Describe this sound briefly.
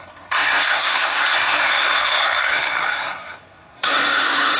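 Electric hand planer shaving a timber board in four passes, each starting with a high motor whine and winding down between passes.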